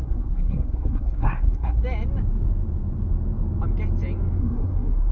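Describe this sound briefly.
Cabin sound of a VW Golf R's turbocharged 2.0-litre four-cylinder engine and road noise while driving.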